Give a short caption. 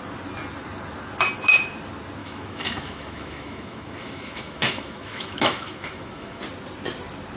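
A stainless-steel tea strainer, a saucepan and ceramic teacups clinking against each other and on a stone countertop while tea is strained. There are scattered knocks.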